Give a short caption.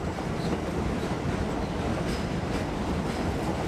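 R62A subway train running into the station past the platform, its wheels on the rails making a steady rumble.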